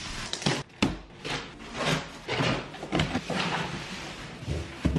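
Large cardboard shipping box being opened and handled: a run of scrapes and rustles of cardboard, with sharp knocks about a second in and a low thump near the end.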